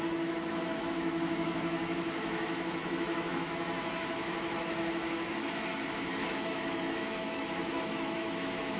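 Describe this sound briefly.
Two-stage raffia plastic recycling machine running: a steady mechanical drone with several held tones from its motors and drives, unchanging throughout.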